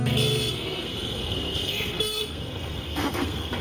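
Busy street traffic noise with a vehicle horn honking, held for about two seconds, then sounding briefly once more.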